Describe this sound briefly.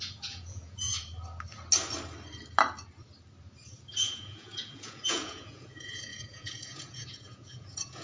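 Wire rabbit cage clinking and rattling as a young Holland lop rabbit moves about on the wire floor and around the bowl.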